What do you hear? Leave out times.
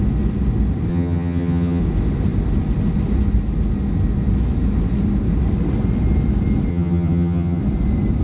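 Jet airliner cabin noise on final approach: a steady rumble of engines and airflow with faint whining engine tones that drift slightly in pitch.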